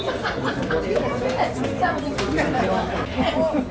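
Indistinct chatter of several voices talking at once, with a few sharp clicks or knocks mixed in.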